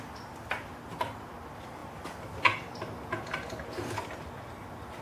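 Scattered light clicks and knocks of a fishing rod and reel bumping against a wooden rod tote as the rod is slid into its slots and through the end-plate hole, with one sharper knock about halfway through.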